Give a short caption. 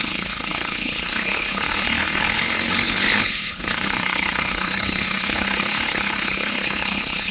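Trail motorcycle with a bored-out Honda XR250 Tornado single-cylinder four-stroke engine, pulling hard up a steep grassy hill.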